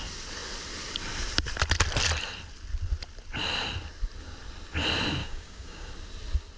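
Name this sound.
paddling splashes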